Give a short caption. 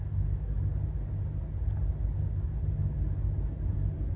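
Steady low background rumble.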